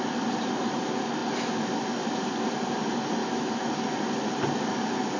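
Steady mechanical background hum with a faint constant tone; no distinct licking or other sounds stand out.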